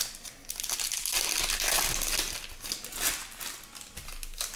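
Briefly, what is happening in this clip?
Basketball trading card pack wrappers being torn open and crinkled by hand.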